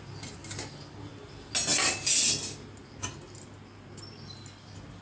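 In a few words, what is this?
kitchen utensils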